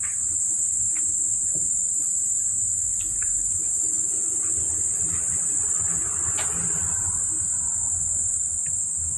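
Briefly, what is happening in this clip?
A steady, high-pitched chorus of insects, most likely crickets, keeps up without a break.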